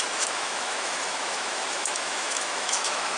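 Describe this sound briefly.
Small paper crackles and ticks as fingers peel release backing off foam adhesive pads on the back of a die-cut paper figure and handle the paper.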